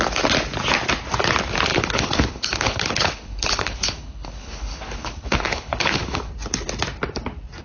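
A plastic bag of potting soil crinkling as it is handled and turned, with scissors cutting into its top near the end: an irregular run of sharp crackles.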